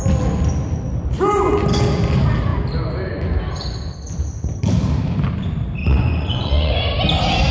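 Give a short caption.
Futsal ball being kicked and bouncing on a wooden sports-hall floor, repeated thuds throughout, mixed with players' voices calling out and short high squeaks, all echoing in the large hall.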